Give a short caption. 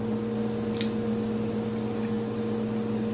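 Steady electrical hum.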